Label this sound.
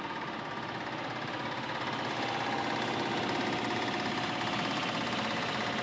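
engine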